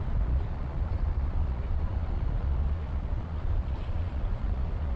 Würzburg, Deutschland - Würzburg, Mainwiesen, afternoon
At the meadows of the river Main at a warm summer afternoon. The constant sonorous traffic sound of the nearby riverdside street - passengers talking and walking by and a jogger passing by. The chirps of some birds in the trees.
soundmap d - social ambiences and topographic field recordings
24 July 2013, 18:00